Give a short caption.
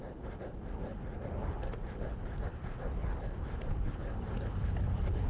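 Wind rushing over a handlebar-mounted camera's microphone as a road bike rides along a paved trail, swelling and easing with the rider's speed and gusts.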